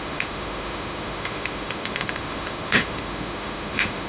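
Lighter clicked twice, about three and four seconds in, to light the burner under a small brass model Stirling engine, with a few faint ticks before.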